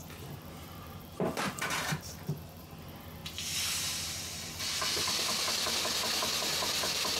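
A few sharp knocks about one and a half seconds in, then a hiss of steam that sets in about three and a half seconds in. From about four and a half seconds in it becomes a steady, louder hiss with a fast beat as a model steam beam engine starts running.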